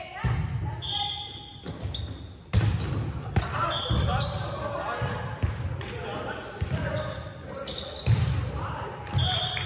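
Volleyball play in an echoing gym: the ball is struck by hands several times in sharp smacks and bounces on the hardwood floor, with short high-pitched squeaks from sneakers on the court.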